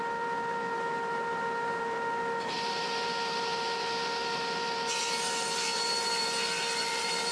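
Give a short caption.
Table saw ripping a sheet of plywood.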